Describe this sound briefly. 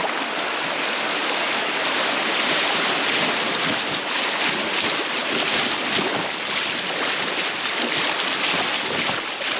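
Steady rush of river water, with wind on the microphone.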